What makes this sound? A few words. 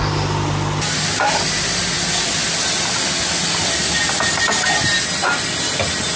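sheet metal panel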